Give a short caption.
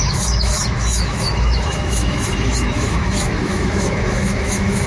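Paintbrush bristles stroking and dabbing on the rough outside of a cement planter pot.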